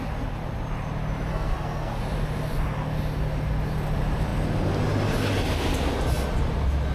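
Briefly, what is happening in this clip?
Heavy-duty tow truck's diesel engine running, its speed rising and falling several times.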